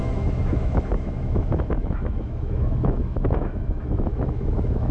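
Wind buffeting the camera's microphone on the open deck of a boat under way: a steady low rumble with irregular gusts.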